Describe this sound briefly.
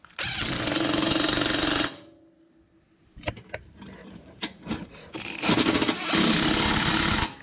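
Cordless power driver with a Torx T40 bit running the screws that hold a charcoal canister into a truck's frame rail. There are three runs.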